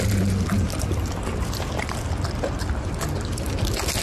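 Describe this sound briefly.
Golden retrievers eating pieces of cooked kabocha squash from a hand: a few scattered soft chewing and mouth clicks over a steady low rumble.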